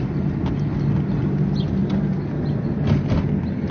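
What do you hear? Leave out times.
Steady engine and road noise of a moving car, heard from inside the cabin, with a low hum and scattered light clicks.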